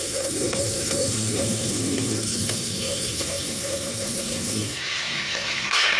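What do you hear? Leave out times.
Sliced mushrooms sizzling steadily in a stainless steel skillet, stirred with a wooden spatula that scrapes and taps against the pan.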